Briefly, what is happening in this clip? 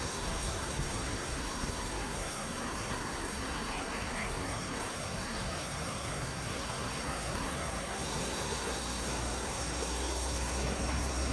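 Insects droning in steady high-pitched layers.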